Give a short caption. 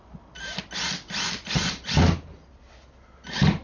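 Cordless drill driving screws into wooden battens, run in short bursts of the trigger, with several groups of bursts and pauses between screws.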